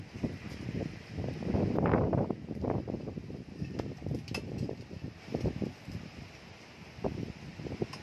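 Wind buffeting the microphone in irregular gusts, with rustling and small crackles from the soil and roots of a bonsai being handled into its pot.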